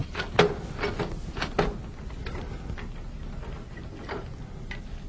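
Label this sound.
lathe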